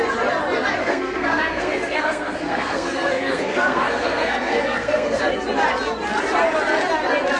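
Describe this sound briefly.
Crowd chatter: many people talking at once in a room, a steady babble of overlapping conversations with no single voice standing out.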